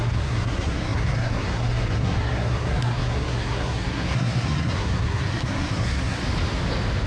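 Steady hiss of rain on a wet street, with a low rumble of wind on the microphone. Two sharp drip ticks land about three and five and a half seconds in.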